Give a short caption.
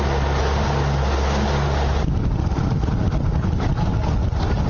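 Outboard engines of an RNLI inshore rigid inflatable lifeboat running at speed over a steady rushing hiss of wind and water. The engine note shifts in pitch several times.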